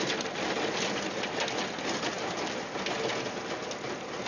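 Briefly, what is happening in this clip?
Massey Ferguson 275 tractor driving a rotary tiller through grassy soil: a steady engine and drive whine under the clatter of soil and clods thrown against the tiller.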